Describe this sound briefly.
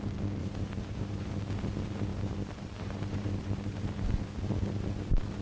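No recorded sound, only a steady electrical hum under faint hiss.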